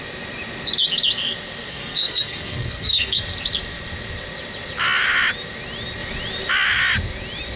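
Two harsh caws from a hooded crow, each about half a second long and about a second and a half apart, in the second half. Before them comes a run of short, high bird chirps, the loudest sounds.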